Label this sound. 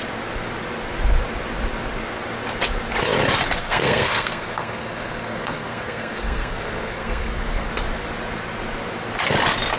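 chainsaw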